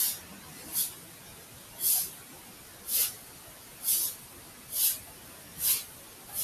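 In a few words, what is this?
stylus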